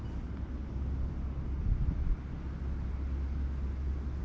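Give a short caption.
Wind rumbling on the microphone, with a few light clicks from handling the rod and reel and a single knock late on.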